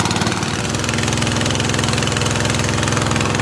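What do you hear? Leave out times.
Small fishing boat's engine running steadily.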